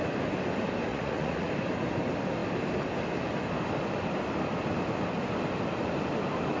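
Steady rushing roar of a waterfall, an even wash of falling water with no breaks.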